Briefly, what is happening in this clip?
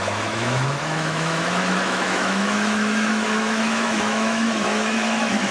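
Modified Suzuki Jimny 4x4's engine revving hard as it drives through deep mud and water, its wheels churning the mud.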